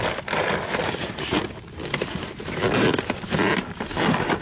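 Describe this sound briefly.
Close-up rustling and crinkling noise in irregular bursts, about seven in a row, with crackles in them.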